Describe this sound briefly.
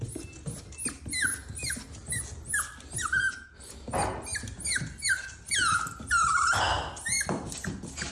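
Cavalier King Charles Spaniel puppy whining and crying over and over, short high cries one after another with a few longer, louder ones, out of fear of going down the stairs.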